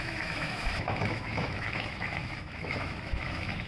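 Almond paste and milk sizzling and bubbling in a nonstick kadhai as a silicone spatula stirs through it, with scattered small crackles.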